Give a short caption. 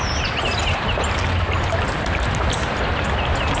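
Wind rumble and water noise around a kayak on open water, with birds chirping throughout.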